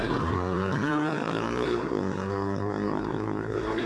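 A motor vehicle's engine running close by in street traffic, holding a steady pitch with a brief dip about halfway through.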